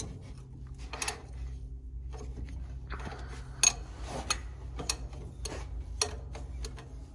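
A wrench working on the tractor's diesel injector fuel-line fittings: irregular metallic clicks and taps, one to three a second, over a steady low hum.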